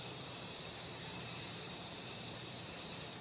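A person breathing out slowly through the teeth with a long, steady hissing "sss", as in a guided lung-breathing exercise. The hiss stops abruptly near the end.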